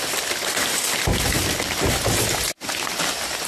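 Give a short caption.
Dry palm-leaf thatch rustling and crackling with many small snaps as it is handled and pulled about.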